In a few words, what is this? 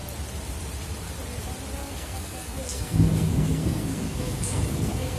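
rain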